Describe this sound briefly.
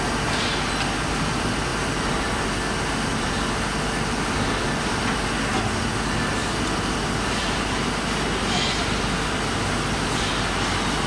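Hot coil spring winding machine line running, a steady mechanical noise as a red-hot steel bar is fed along its roller conveyor.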